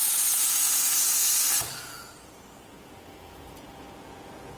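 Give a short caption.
Handheld fiber laser welder welding a sheet-metal corner joint: a loud, steady hiss in two runs.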